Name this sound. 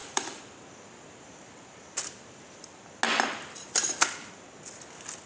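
tapping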